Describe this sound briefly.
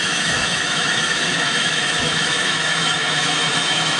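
Steam locomotive 30120, an LSWR T9 4-4-0, hissing steam as it draws slowly alongside the platform.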